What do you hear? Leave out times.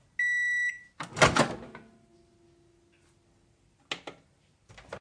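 Microwave oven finishing its cycle.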